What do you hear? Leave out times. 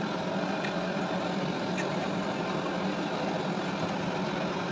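A steady, even mechanical running noise.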